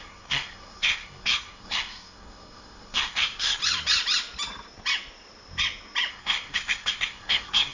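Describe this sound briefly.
Wild birds calling in rapid series of sharp chirps and squawks.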